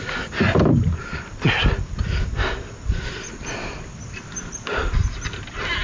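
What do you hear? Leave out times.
Irregular knocks and thumps on a plastic fishing kayak and water splashing beside it as a large chain pickerel is played on a rod and reel.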